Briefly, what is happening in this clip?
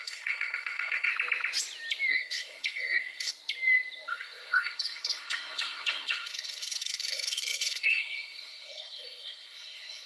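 Nightingale singing in varied phrases: rapid series of loud clicks, whistled notes and buzzy rattles, with short pauses between phrases.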